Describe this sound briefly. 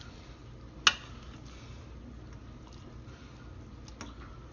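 Metal tongs clinking against a stainless-steel Instant Pot inner pot while chicken thighs are lifted out.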